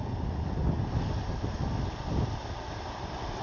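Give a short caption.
Wind rushing over the microphone of a camera mounted outside a moving BMW M2 Competition, a loud, even rumble.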